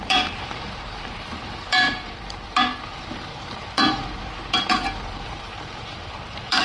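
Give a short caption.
Blue spatula stirring diced tomato, onion and huitlacoche in a white enamel pot, knocking against the pot about a dozen times at uneven intervals, each knock ringing briefly.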